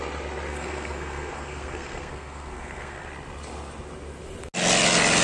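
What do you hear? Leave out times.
Single-engine piston propeller training plane flying overhead.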